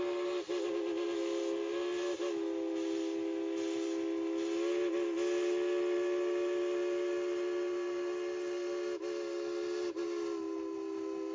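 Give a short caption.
Tweetsie Railroad No. 12 steam locomotive.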